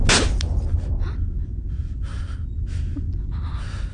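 A sharp slap across a woman's face, followed by a steady low rumble and several short gasping breaths.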